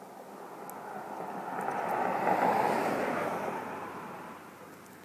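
A car driving past: road noise that swells to a peak about two and a half seconds in, then fades away.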